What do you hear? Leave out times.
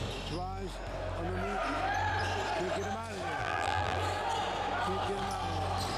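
Basketball dribbling and bouncing on a hardwood gym floor during live play, with players' shouts and spectators' voices ringing in a large hall.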